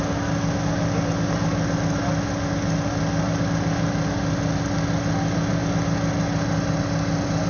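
Water-well drilling rig running steadily, its engine and hydraulics giving a constant hum with no change in pitch.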